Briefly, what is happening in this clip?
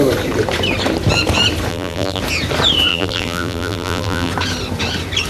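Farmyard background.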